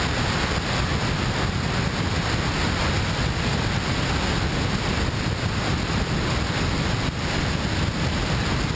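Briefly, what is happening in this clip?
Steady rush of airflow over a camera mounted on the wing of a glider in flight: loud, even wind noise with no engine tone in it.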